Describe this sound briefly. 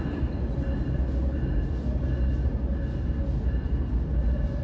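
New York City subway train passing through the station.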